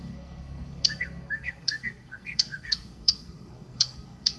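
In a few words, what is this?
songbird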